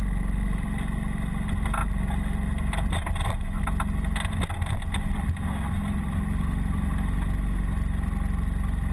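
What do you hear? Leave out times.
Snowmobile engine idling steadily, heard up close from the machine itself.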